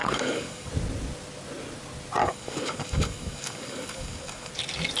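A few light clicks and knocks from handling the transmission's internal oil filter and its bolts as it is pulled off the CVT: two quick clicks at the start and a single knock about two and a half seconds in.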